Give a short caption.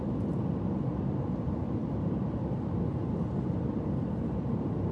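Steady cabin noise of a Boeing 737 MAX 9 in flight at high speed: an even, low rumble of engines and rushing air.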